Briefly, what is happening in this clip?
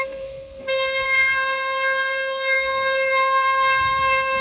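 Traditional Brazilian wooden ox cart (carro de boi) singing as it rolls: the turning wooden axle rubbing in its wooden bearing blocks gives a loud, steady, horn-like whine at one pitch. It holds almost unbroken.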